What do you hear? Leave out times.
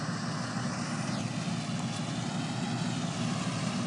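New Holland TC57 combine harvester running steadily while cutting soybeans, a constant low drone of engine and threshing machinery.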